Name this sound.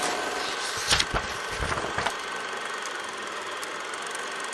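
machine hum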